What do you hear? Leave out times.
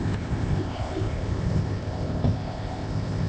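JCB 3DX backhoe loader's diesel engine working under load as the front loader bucket is pushed into a heap of soil.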